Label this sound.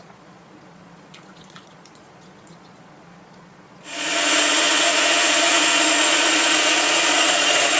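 hand mixer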